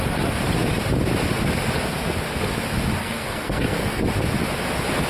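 Wind buffeting the microphone over the rush of sea water along the hull of a J Class yacht sailing fast.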